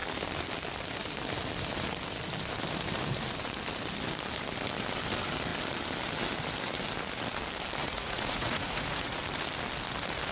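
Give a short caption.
Heavy rain falling steadily: an even hiss with many scattered drop ticks.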